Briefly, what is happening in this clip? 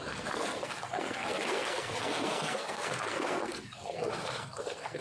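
Irregular rustling and trickling water noise from moving through tall wet grass along a shallow ditch, with a few soft knocks.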